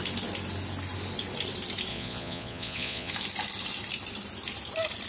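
Water trickling and dripping down through a wire birdcage, a faint steady splashing with small drip ticks.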